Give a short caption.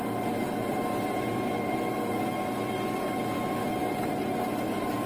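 International 3588 2+2 tractor's six-cylinder turbo diesel running steadily under load, pulling a disc through corn stubble, with a steady whine over the engine drone.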